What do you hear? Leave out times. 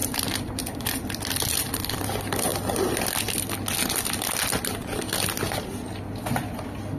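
Crinkling and tearing of a Cadbury 5 Star chocolate bar's shiny plastic wrapper as it is torn open and peeled off by hand.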